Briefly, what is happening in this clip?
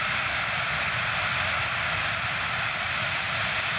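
The four Ivchenko-Progress D-18T turbofans of an Antonov An-124-100 running steadily at low power as the freighter taxis slowly. It is a constant, loud jet roar with no spool-up.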